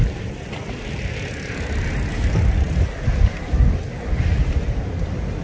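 Outdoor street ambience recorded while walking, dominated by an irregular low rumble and thumps on the microphone, with a faint hiss swelling in the middle.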